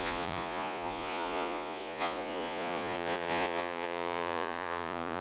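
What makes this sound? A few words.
car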